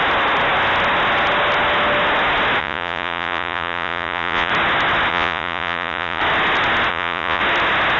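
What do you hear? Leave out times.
O.S. 49-PI Wankel rotary model glow engine running at high throttle in flight, picked up by the plane's onboard camera microphone as a loud, steady rush of engine, propeller and wind noise.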